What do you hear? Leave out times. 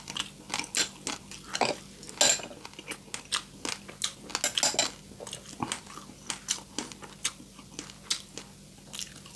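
Close-up chewing and crunching of crispy deep-fried pork, with irregular sharp crunches all through.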